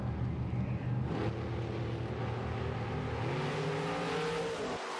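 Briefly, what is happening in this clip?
Drag car's engine idling at the starting line with a steady low rumble.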